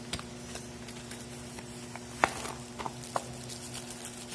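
Hands handling a small cardboard box and plastic packaging: a few light clicks and taps, with one sharper knock about two and a half seconds in, over a steady low hum.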